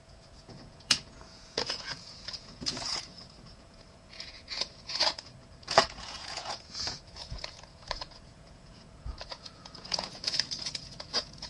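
A small cardboard trading-card pack box being handled and opened by hand: scattered sharp taps and clicks with short bursts of rustling and crinkling.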